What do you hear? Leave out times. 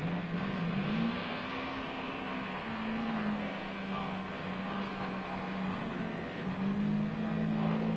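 Lifted GMC pickup's engine revving hard as it drives through a mud pit, its pitch rising and falling again and again.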